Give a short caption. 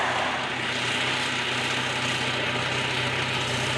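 YaMZ-238 V8 diesel of a K-700 tractor working hard under load, pulling a field cultivator, with the engine freshly repaired over the winter. The sound grows louder as the tractor nears and passes.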